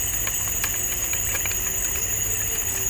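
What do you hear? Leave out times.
Steady, unbroken high-pitched insect chorus.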